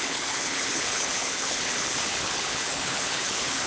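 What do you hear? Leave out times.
Short-handle electric cutting grinder with an abrasive cut-off disc cutting steadily: a loud, even rushing hiss.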